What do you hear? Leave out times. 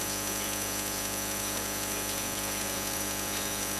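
Steady electrical mains hum and buzz with a faint high-pitched whine, unchanging throughout.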